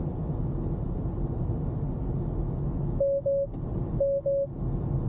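Steady road and tyre noise inside a Tesla Model Y cabin, then about three seconds in, two pairs of short beeps on one pitch, a second apart: the car's Autopilot warning for the driver to take over the wheel after the hands-off alert has turned red.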